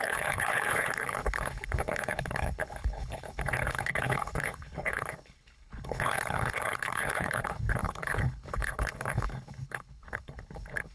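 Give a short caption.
Crunching and rustling of dry leaves and dirt underfoot, with close clothing and gear rustle, as a player moves along a leaf-covered trench.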